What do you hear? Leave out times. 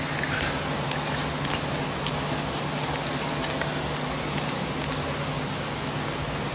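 Steady mechanical hum of building ventilation, fans or air conditioning.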